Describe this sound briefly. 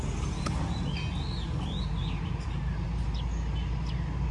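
Birds chirping in short rising-and-falling calls over a steady low rumble, with a couple of faint clicks.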